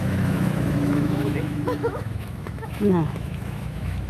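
A low, steady engine-like hum of a vehicle through the first half. About three seconds in comes a short voice sound that slides down in pitch, the loudest thing here, with a few brief vocal sounds just before it.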